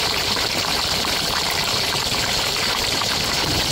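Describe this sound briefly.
Steady rush of flowing river water.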